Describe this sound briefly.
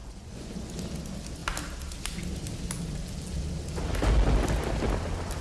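Thunderstorm.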